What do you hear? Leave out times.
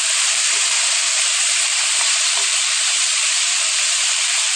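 Onions, carrots and green beans sizzling steadily in hot canola oil in a frying pan while being stirred.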